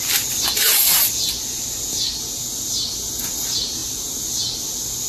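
Painter's tape being pulled off the roll in a few short rips, the longest and loudest about a second in. After that a faint short chirp repeats about once a second over a quiet outdoor background.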